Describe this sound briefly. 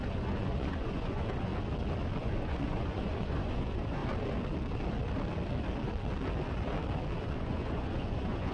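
Steady wind rush and road noise of a BMW K1600 GT motorcycle cruising on the highway at about 85 mph on cruise control.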